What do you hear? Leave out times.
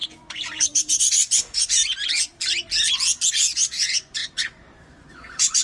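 Budgerigars chattering in repeated bouts of quick chirps and trills.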